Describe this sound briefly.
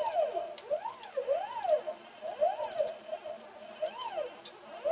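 Stepper motors turning an Etch A Sketch's knobs under CNC control, their whine gliding up and down in pitch with each stroke as the controller ramps the speed up and down.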